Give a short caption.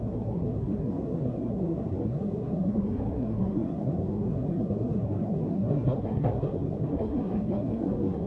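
Running noise inside an MBTA Orange Line subway car moving at speed on surface track: a steady low rumble of wheels on rail.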